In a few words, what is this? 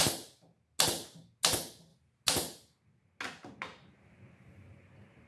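nail gun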